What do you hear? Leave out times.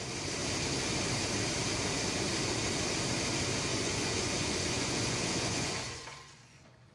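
The 1996 Suburban's 5.7 Vortec V8 runs steadily.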